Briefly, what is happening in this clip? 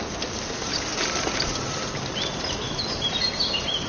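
Woodland songbirds singing now and then, in short bursts of high trills and chirps.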